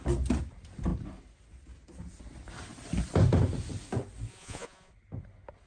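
Knocks and bumps of a camper's interior cabinet and bathroom doors being handled, opened and shut, with rustling in between. The loudest thud comes about three seconds in.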